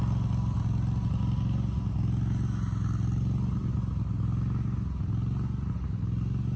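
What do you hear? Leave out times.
A small vehicle's engine running steadily as it drives over rough ground.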